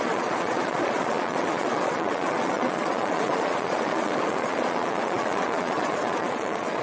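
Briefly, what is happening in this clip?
Fast mountain stream rushing and splashing over boulders, a steady, even rush of water.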